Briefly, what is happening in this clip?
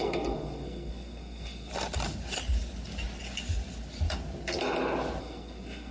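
Plastic toy building bricks handled and fitted together.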